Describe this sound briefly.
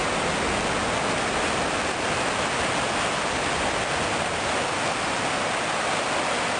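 Surf on rocks.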